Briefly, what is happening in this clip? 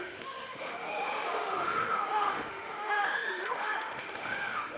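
Live crowd shouting and cheering, many voices overlapping.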